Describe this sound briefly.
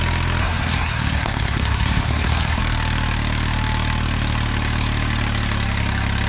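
Swaraj 963 tractor's diesel engine running steadily, with a fainter whine that wavers up and down in pitch.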